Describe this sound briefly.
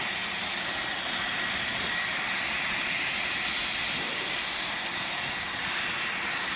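Boeing 757-200's twin turbofan engines running steadily as the airliner taxis close by: a broad jet rush with two high, held whining tones.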